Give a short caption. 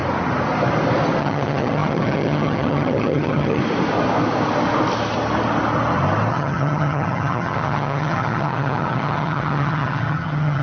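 Steady traffic on a busy road, cars and other vehicles passing.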